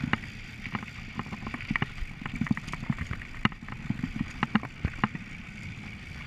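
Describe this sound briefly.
Mountain bike rolling fast down a dirt singletrack: a rough low rumble of tyres and wind, with many sharp clicks and knocks as the bike rattles over bumps and roots.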